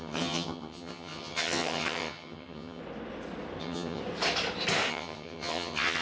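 Several sharp wooden and metal clatters and scrapes inside a truck's curtainsider trailer as a hand pallet truck is handled and a long wooden load-securing board is fitted into the metal side rails. The knocks come in about five separate bursts, the loudest around 4.5 and 5.5 seconds in.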